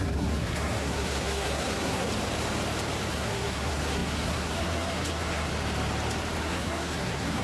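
Off-road pickup's engine running low and steady, under a constant even hiss, with a few faint ticks.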